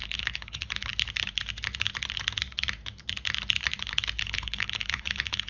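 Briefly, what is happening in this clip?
DN 997.3 custom mechanical keyboard with lubed Ergo Clear tactile switches, a 2 mm polycarbonate plate and GMK keycaps being typed on quickly: a steady stream of key clacks.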